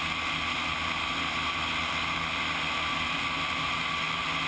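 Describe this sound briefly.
Light airplane's piston engine and propeller running at climb power, mixed with loud wind rushing past a camera mounted outside on the wing strut.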